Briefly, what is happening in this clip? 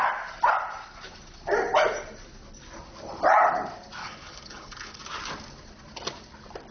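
Dogs barking in short, sharp barks.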